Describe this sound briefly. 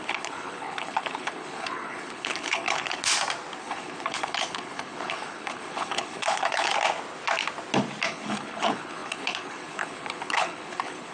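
Hard plastic clicks, taps and scrapes from a Kamen Rider Blade toy transformation belt being handled, its red plastic strap taken off and clipped back onto the buckle. Scattered sharp clicks with a few longer scraping rattles, over a faint steady hiss.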